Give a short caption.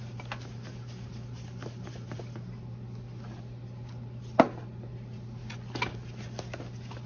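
Cotton rag rubbing hard on leather shoe uppers, scrubbing them with Saphir Renomat solvent to strip off the wax and surface colour, over a steady low hum.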